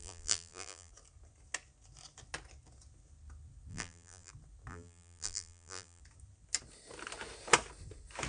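Scattered light clicks and taps of hands handling flat ribbon cables and their connector on the back of an LCD monitor panel. A rustling stretch with one sharp click comes near the end as the shielding strip along the panel's edge is pressed down.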